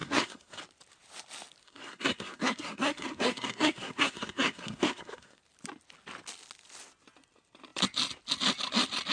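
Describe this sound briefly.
Hand saw cutting through an old weathered wooden board. It comes in three runs of quick back-and-forth strokes with short pauses between them; the first run is the longest.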